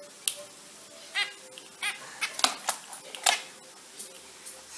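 Zebra finches calling: short, separate calls, about six in five seconds.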